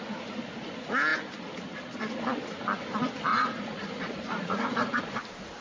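Ducks quacking: two loud quacks, about a second in and about three and a half seconds in, with softer, shorter calls between and after them.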